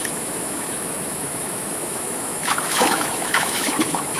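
Shallow stream running over stones, a steady rush of water. From about two and a half seconds in come a run of splashes and knocks as someone wades through the shallow water and sets river stones in it.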